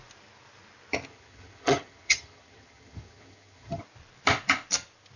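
Sharp clicks and taps of a small screwdriver and screws against the plastic case of a Nintendo Wii while hidden screws are taken out: about seven separate clicks, several close together near the end, after a soft low bump at the start.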